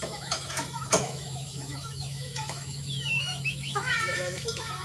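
Drum hardware clicking and knocking as tom drums are fitted onto the bass drum's mount, with one sharp knock about a second in. A steady low hum runs underneath, and animal calls come in during the second half.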